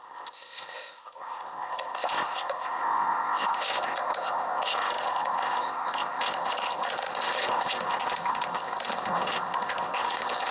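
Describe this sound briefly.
Fat bike ridden over a packed-snow trail, heard from a camera on the bike.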